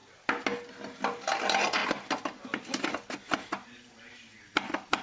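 Metal parts clinking and clattering as a transmission center support is worked down by hand into an aluminium transmission case, a quick run of knocks and clicks followed by two sharp clicks near the end.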